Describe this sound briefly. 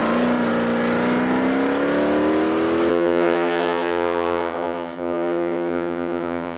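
Lola T70 Mk3B's Chevrolet 5.0-litre V8 racing past, accelerating hard through the gears: the engine note climbs and drops back at each upshift, several times over.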